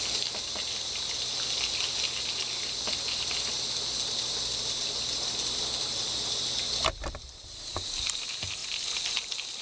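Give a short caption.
Homemade CO2 engine running on gas from dry ice in warm water.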